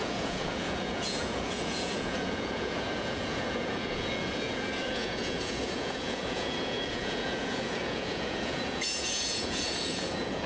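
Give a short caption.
Union Pacific manifest freight train's cars rolling past with a steady rumble of wheels on rail.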